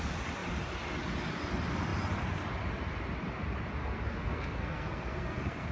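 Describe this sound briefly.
Road vehicle noise.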